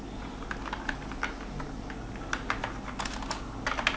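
Typing on a computer keyboard: irregular keystroke clicks, coming more often in the second half.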